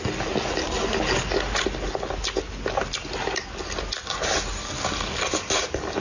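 Close-up eating sounds: chewing a cream-filled choux cream puff, with many short wet mouth clicks and smacks, over a steady low rumble.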